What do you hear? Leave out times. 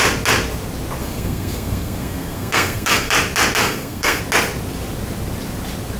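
Chalk writing on a chalkboard.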